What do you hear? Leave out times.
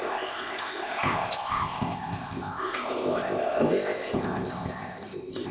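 A basketball bouncing on a hardwood gym floor during a game, amid players' voices, all echoing in a large gymnasium.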